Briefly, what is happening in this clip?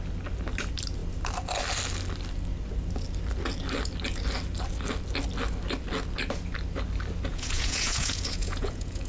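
Close-up crunching and chewing of deep-fried, breadcrumb-coated sticks: continual crisp crackles while chewing, with a few louder crunching bites spread through.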